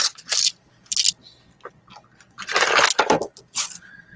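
Small polished stones crunching and rattling against each other as a bag of them is handled, in a few short irregular bursts: a loud one at the start, a brief one about a second in, and a cluster around three seconds in.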